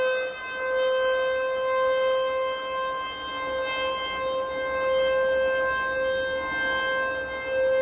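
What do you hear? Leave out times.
American Signal Tempest T-128 eight-port rotating storm warning siren starting up.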